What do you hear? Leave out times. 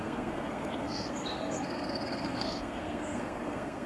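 Steel wheels of a freight train's autorack cars rolling away at speed on the rails, a steady rumble that fades evenly as the train recedes.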